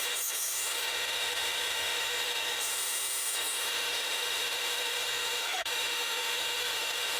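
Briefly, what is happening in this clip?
Small metal lathe running, its motor and gearing giving a steady whine as it turns a rod held in a three-jaw chuck.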